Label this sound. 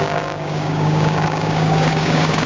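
helicopter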